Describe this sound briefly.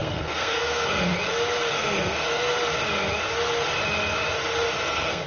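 Countertop blender running at full speed, blending a shake, its pitch wavering as the mix churns.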